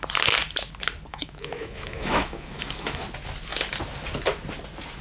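A person biting into and chewing a Pätkis Maxi Crunchy mint chocolate bar with crisped rice: a sharp crunch about half a second in, then faint crunchy chewing.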